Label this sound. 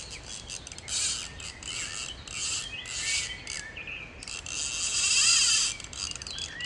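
fishing reel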